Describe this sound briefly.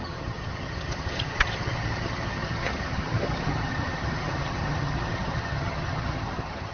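Steady outdoor background rumble and hiss, vehicle-like, like road traffic.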